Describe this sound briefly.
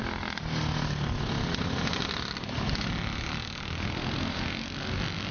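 Several racing go-kart engines running hard together, their pitch rising and falling as the karts accelerate and lift for the turns.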